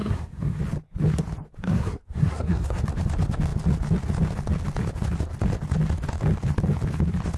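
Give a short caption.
Fingers and nails scratching and rubbing fast and hard on a fuzzy microphone cover, picked up right at the microphone as loud, deep rustling.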